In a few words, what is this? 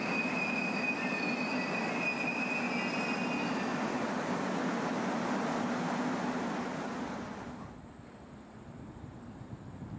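train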